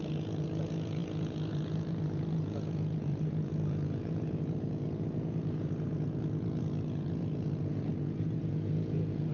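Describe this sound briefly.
Rolls-Royce Merlin V12 engine of a Supermarine Spitfire idling on the ground, a steady drone that holds one even pitch.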